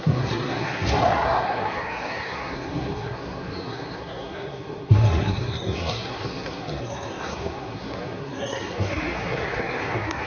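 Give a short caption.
Table tennis balls clicking off bats and tables in a large, echoing sports hall, with background chatter. Several heavier thumps stand out.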